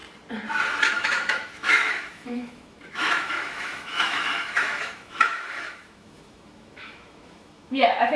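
An artificial Christmas tree being put together: its metal trunk and wire branches clink and scrape against the stand, with rustling of the plastic needles, in a few irregular bursts.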